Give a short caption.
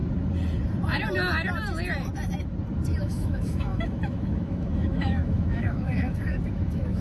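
Steady low rumble of road and engine noise inside a car's cabin, with laughter and snatches of women's voices over it.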